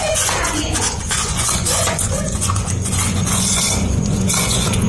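German Shepherd puppy feeding from a steel bowl, its muzzle and teeth knocking the bowl in irregular metallic clinks and scrapes, several a second.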